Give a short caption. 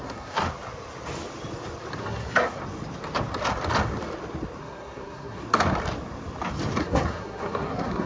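Rear-loader garbage truck idling while wheeled trash carts are tipped by hand into its rear hopper and boxes are thrown in. Its steady engine rumble runs underneath.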